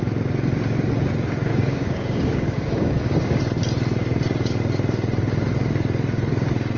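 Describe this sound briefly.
Motorcycle engine running as the bike rides along a street at low speed.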